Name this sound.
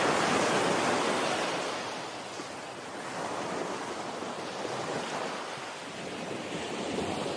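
ocean waves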